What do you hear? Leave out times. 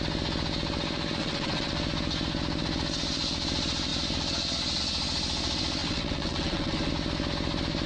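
Engine-driven circular saw bench ripping a coconut log.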